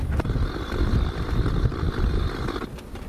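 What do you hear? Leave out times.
Strong gusty wind buffeting the microphone, a low rumble that rises and falls.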